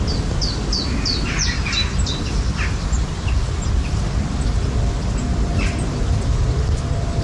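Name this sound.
bird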